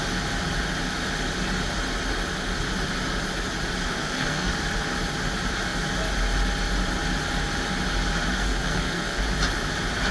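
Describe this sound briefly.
Steady drone and hiss of aircraft and ground equipment at an airport gate.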